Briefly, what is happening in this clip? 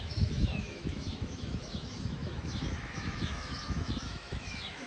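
Many small birds chirping and twittering steadily, with a few downward-sliding whistles, over an uneven low rumble.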